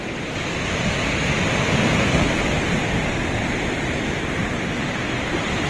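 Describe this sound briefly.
Sea surf breaking on the shore.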